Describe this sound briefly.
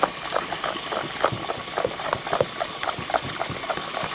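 Cake batter being stirred by hand in a bowl: quick, irregular clicks and scrapes of the utensil against the bowl, with a wet sound of the soft batter.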